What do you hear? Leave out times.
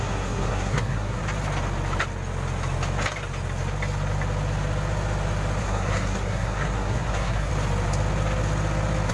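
Case Super K backhoe loader's diesel engine running steadily while the hydraulic backhoe arm digs, the engine note dipping briefly as the arm works. Short knocks and clanks from the arm and bucket come a few times.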